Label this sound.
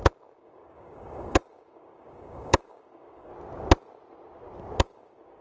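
pistol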